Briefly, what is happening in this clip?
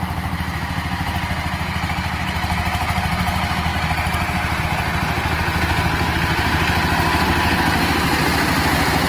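Walk-behind power tiller's single-cylinder diesel engine running steadily under load while its rotary tiller churns the soil.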